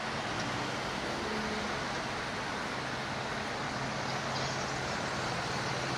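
Steady highway traffic noise with a low engine hum underneath, a slight drop in level just after the start.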